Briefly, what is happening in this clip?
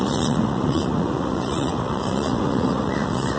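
Axial SCX24 Deadbolt micro crawler's 88-turn electric motor and worm-gear axles whining as it crawls over rocks.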